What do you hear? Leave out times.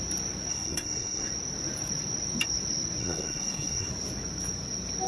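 Crickets trilling steadily, a faint, continuous high-pitched tone over low background hum, with a couple of faint ticks.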